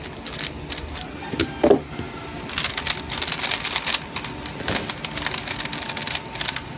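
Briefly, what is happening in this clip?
A plastic 3x3 speedcube being turned by hand: scattered clicks of single turns.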